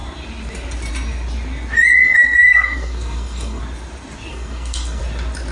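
Pet parrot whistling a quick run of three or four clear notes about one and a half seconds in, lasting about a second, followed by faint chirps and clicks.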